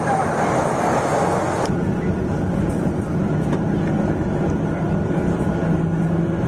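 Wind buffeting the microphone for about two seconds, then an abrupt cut to the steady engine noise of a Boeing 737-800 heard from inside the cabin as it taxis onto the runway, with a low steady hum.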